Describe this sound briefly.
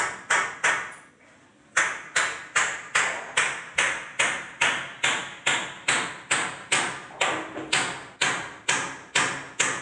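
Hammer blows.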